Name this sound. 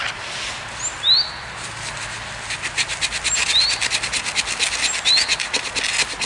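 ferro rod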